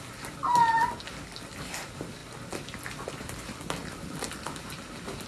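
English Springer Spaniel puppies eating their first meal together: faint, scattered smacking and lapping clicks, with one short, high squeak from a puppy about a second in.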